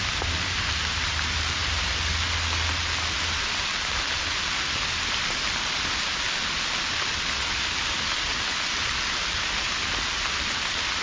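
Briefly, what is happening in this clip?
Pouring rain falling steadily: a dense, even hiss of drops. A faint low rumble comes and goes underneath.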